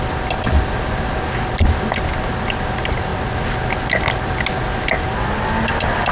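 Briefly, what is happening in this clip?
Computer mouse clicks, scattered singly and in quick pairs.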